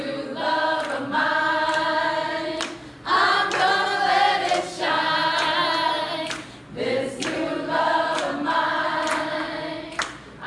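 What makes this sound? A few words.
group singing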